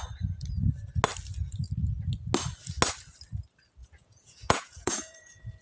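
Small sledgehammer striking rock, about six sharp blows at an irregular pace, each with a brief high metallic ring.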